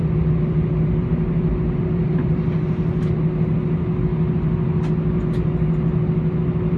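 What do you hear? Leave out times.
Cabin noise of an Airbus A318-111 taxiing with its CFM56 engines at idle: a steady hum with a low drone and a fainter higher tone.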